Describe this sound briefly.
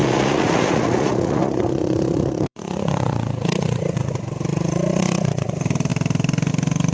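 Yamaha dirt bike engine running on the road.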